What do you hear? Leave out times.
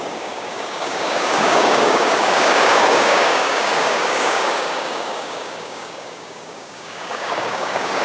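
Ocean surf: waves breaking and washing in.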